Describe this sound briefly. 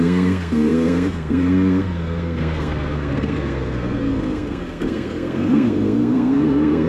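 KTM 150 XC-W two-stroke dirt bike engine being ridden hard off-road, revving up and dropping back over and over with the throttle.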